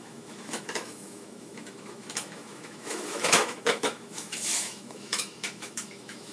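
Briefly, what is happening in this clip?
Plastic toy track pieces being handled and fitted together: a string of irregular clicks, knocks and light rattles, with a few sharper snaps.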